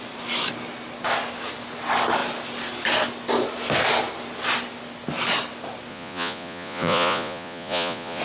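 Irregular short rasping strokes by hand on the Bondo body filler over the shaved emblem spot of a Nissan 350Z front bumper, roughly two a second.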